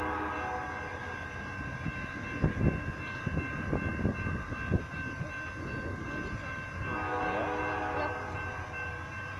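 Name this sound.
train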